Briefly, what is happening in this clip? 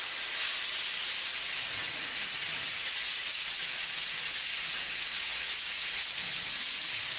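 CNC plasma cutter's arc hissing steadily as the torch cuts through sheet metal, with the rush of its compressed air.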